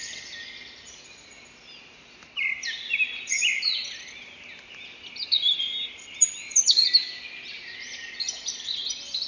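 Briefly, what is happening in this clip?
A chorus of songbirds.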